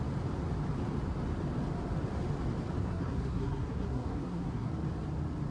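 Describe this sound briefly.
Sports car driven hard on a racetrack, heard onboard.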